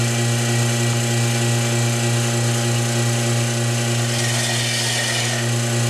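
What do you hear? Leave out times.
Vacuum pump running with a steady hum while a wooden bowl spins on the lathe's vacuum chuck.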